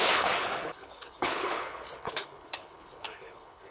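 Side-by-side hammer shotgun fired at clays: a sharp report at the very start that rings and dies away over about a second. A fainter bang follows about one and a half seconds in, then a few small scattered knocks.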